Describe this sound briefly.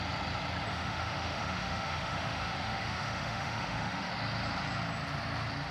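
Diesel engines of several heavy-haul semi tractors running steadily under load as they pull a massive multi-axle rig slowly around a corner.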